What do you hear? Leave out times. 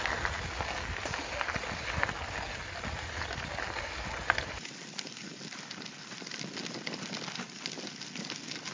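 Riding a bicycle.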